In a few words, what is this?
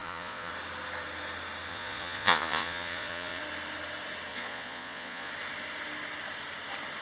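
engine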